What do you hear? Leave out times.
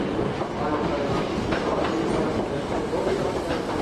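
Hankyu 8300-series commuter train pulling in and stopping at a platform.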